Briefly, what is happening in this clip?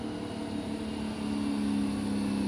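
Diesel engine of a 1983 Silver Eagle coach pulling hard up a steep gravel hill, growing louder as it comes closer.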